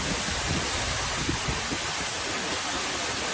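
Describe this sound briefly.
A large waterfall crashing down a cliff: a steady rushing noise with uneven low rumbles swelling and fading.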